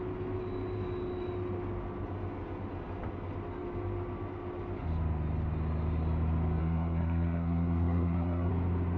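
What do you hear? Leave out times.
JCB Fastrac 3230 Xtra tractor's engine and drivetrain drone heard from inside the cab while driving on the road.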